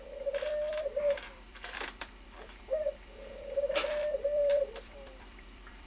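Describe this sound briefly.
Marker drawing a face on an inflated latex twisting balloon, squeaking against the rubber in short squeaks of steady pitch. They come in three groups.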